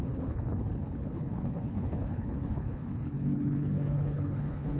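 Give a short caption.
Personal watercraft engine running, with rushing water and a rough, uneven note as the craft turns through spray.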